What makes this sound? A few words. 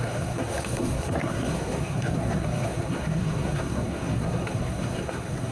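bolts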